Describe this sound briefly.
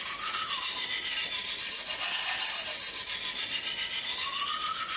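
A 400-grit stone on a clamp-guided angle sharpening kit scrubbing along the edge of a large steak knife at about 25 degrees.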